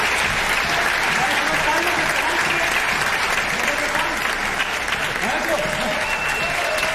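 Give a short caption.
Concert-hall audience applauding steadily after the orchestra finishes a piece: a dense, even clapping that holds at the same level throughout.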